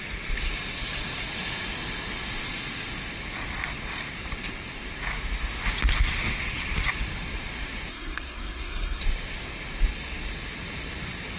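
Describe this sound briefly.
Shallow ocean surf washing up the beach in a steady hiss.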